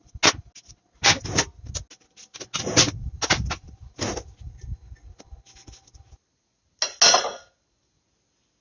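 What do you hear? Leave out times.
Kitchenware clattering.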